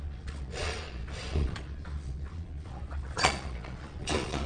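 Metal parts of a shoulder press machine clattering and creaking, four separate short knocks, over a steady low rumble.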